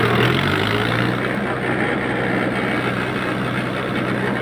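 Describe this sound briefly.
Diesel tractor engine running under load.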